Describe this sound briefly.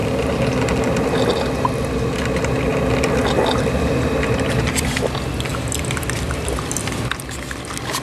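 Black & Decker DCM6 single-cup coffee maker brewing: a little boiling inside its heater and hot water running into the mug, a steady sound.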